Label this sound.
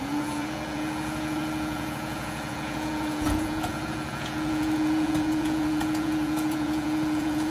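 garbage truck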